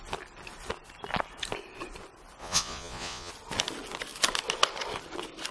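Close-miked eating of small chocolate ice cream pieces: a run of irregular biting and chewing crunches and clicks.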